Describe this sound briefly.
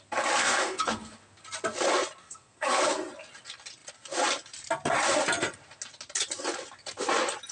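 Shovels scraping into a gravel pile.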